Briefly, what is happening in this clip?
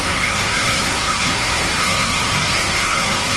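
Catamaran powerboat engine running at high revs near 80 mph.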